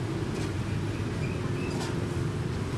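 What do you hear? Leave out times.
Stir-frying in a wok: a metal ladle and spatula clank and scrape against the wok a few times, over a steady low rumble.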